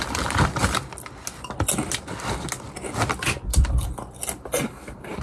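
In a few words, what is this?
snack bag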